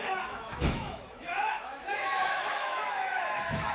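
A wrestler slammed down onto the wrestling ring mat about a second in: one heavy thud that booms through the ring. A second, lighter thud comes near the end, under the shouting voices of a close-packed crowd.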